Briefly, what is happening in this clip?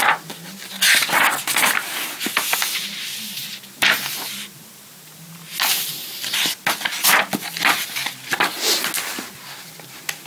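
Sheets of paper and sketchbook pages being handled and turned over.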